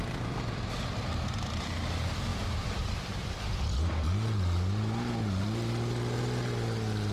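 A vehicle engine runs with a steady rumble. About four seconds in, an engine's note rises and falls as it is revved and eased off, then climbs again near the end.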